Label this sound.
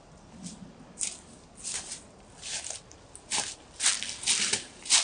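footsteps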